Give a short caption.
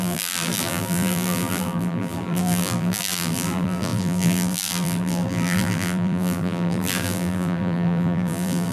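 Masking tape being pulled off the roll and pressed down, with plastic masking film crinkling as it is smoothed over a car body. The tape gives a few brief loud rips.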